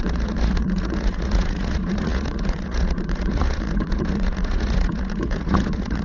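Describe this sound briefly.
A bicycle riding over a grassy path.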